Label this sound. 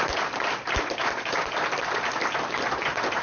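applause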